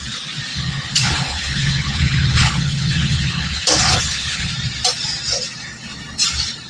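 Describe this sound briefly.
Malabar spinach with pumpkin and potato cooking in a metal kadai, sizzling steadily as it is stirred with a spatula.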